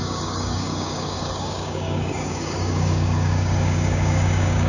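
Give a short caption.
An engine running steadily with a low, even hum.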